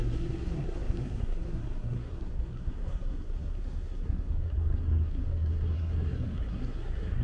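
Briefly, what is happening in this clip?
City street traffic: a steady low rumble of passing cars.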